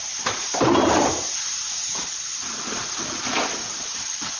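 Steady high hiss of steam escaping from a pressure cooker on the stove, with a brief clunk at the open refrigerator about a second in.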